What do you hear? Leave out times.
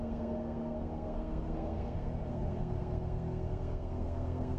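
BMW E30 race car's engine heard from inside the cabin at racing speed, its revs climbing and dropping again and again through the lap, over steady road and tyre noise.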